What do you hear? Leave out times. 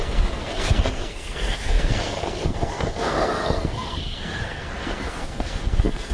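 Rustling, footsteps on forest-floor leaf litter and scattered light knocks as a tarp's corners are staked out by hand.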